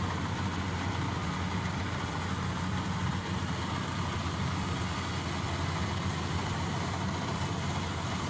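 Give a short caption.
Maxxi Bimo Evo Xtreme rice combine harvester running steadily while it harvests standing rice: a continuous drone of engine and working machinery.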